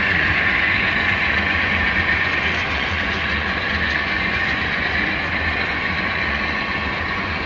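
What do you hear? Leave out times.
Model freight cars rolling past on the layout's track: a steady rolling rumble and whine of small metal wheels on rail, easing slightly in loudness.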